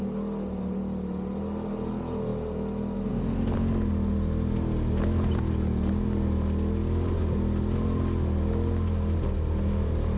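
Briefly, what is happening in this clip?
Side-by-side UTV engine running at a steady, slightly varying pitch.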